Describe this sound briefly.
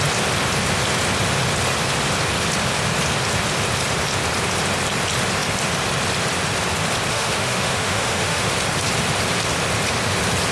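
Heavy rain falling steadily in a severe thunderstorm, an even downpour on the ground and roofs.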